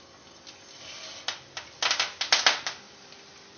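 Mustard, cumin and fenugreek seeds and curry leaves spluttering in hot sesame oil in a frying pan. A faint sizzle runs under sharp pops and crackles, which come in a dense cluster around the middle and again near the end.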